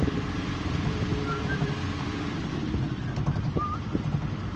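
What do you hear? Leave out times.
A vehicle driving.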